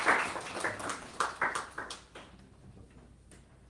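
A small audience applauding, the claps thinning out and stopping about two seconds in.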